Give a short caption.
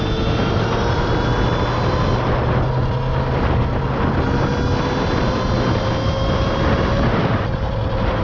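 Electric motor of a Talaria XXX electric dirt bike whining under full throttle.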